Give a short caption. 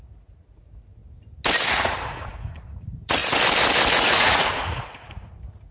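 Rapid-fire strings of 9mm gunfire from an AR9 carbine on an FM9 billet lower receiver.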